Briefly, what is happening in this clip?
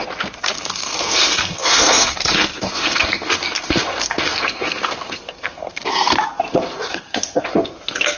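Close-miked eating sounds: noodles slurped and chewed with wet mouth smacking, in irregular bursts.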